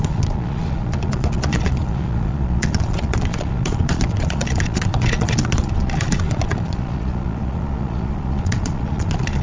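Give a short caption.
Typing on a computer keyboard: a run of irregular key clicks with short pauses, over a steady low hum.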